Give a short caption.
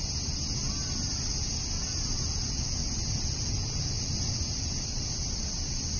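Steady high-pitched chorus of insects, with a steady low rumble underneath.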